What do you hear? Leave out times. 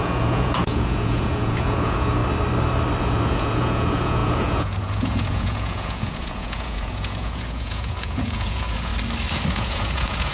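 A few sharp clicks as chicken wings are handled in a wire rotisserie basket.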